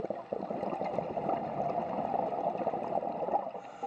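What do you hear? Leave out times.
Scuba regulator breathing.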